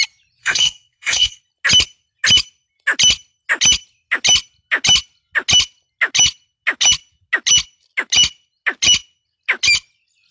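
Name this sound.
partridge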